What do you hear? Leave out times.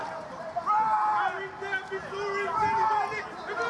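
Football players and spectators calling and shouting across the pitch over a babble of distant voices.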